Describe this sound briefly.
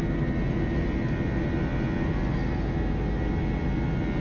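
Airbus A321 turbofan engines heard from a window seat in the cabin over the wing, spooling up for takeoff.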